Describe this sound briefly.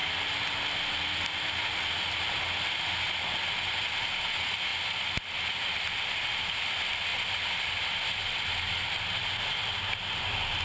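2014 Ford Focus ST's turbocharged 2.0-litre four-cylinder engine under hard acceleration.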